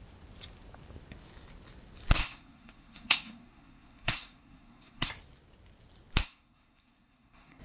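Kitchen scissors cutting grilled pork neck: five sharp snips, about one a second, as the blades close.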